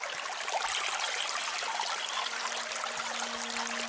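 Running water, like a small stream trickling, starting suddenly just after the opening. About halfway through, a low steady tone joins in beneath it.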